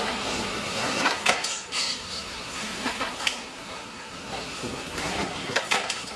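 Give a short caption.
Mechanical punch press in a sheet-metal stamping workshop, running with a steady hum and clatter.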